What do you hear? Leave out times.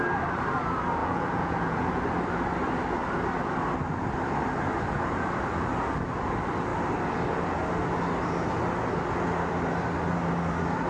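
Emergency-vehicle sirens wailing up and down several times over a steady hum of city traffic.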